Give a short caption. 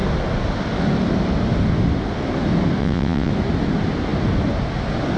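Rough sea surf breaking against rocks and concrete breakwater blocks, a continuous rush that swells and eases in surges, with strong wind buffeting the microphone.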